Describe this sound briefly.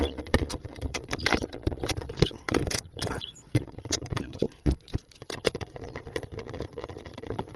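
Ratchet and socket clicking in quick irregular runs as the 8mm bolts of the air-suspension compressor cover are undone, with knocks and rattles from handling the cover and bolts.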